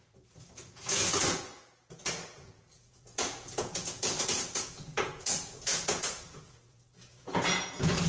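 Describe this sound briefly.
Hammer blows breaking through a fiberglass tub surround, in quick clusters of sharp strikes with short pauses.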